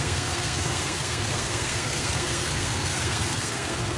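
Seasoned rib meat sizzling steadily as it fries in butter in a nonstick frying pan.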